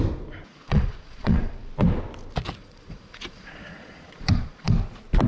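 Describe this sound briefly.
Hammer driving roofing nails through asphalt shingles into the wooden roof deck: sharp knocks in irregular runs of two to four blows with short pauses between.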